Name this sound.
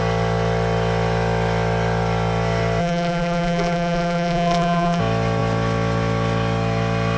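fog lamp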